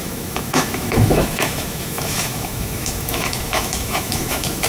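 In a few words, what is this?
screwdriver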